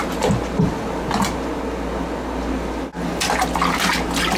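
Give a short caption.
Water splashing and slapping in a plastic infant bathtub as a baby kicks his legs.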